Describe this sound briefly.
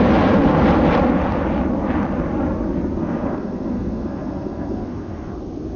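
Farm tractor's diesel engine working under load as it pulls a trailer up a dirt ramp. It dips briefly.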